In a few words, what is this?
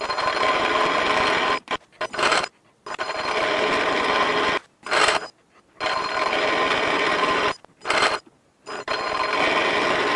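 lathe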